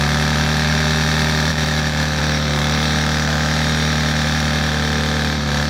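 Enduro motorcycle engine held at steady high revs while the rear wheel spins in place in the mud, throwing a spray of dirt: the bike is stuck. The revs drop near the end.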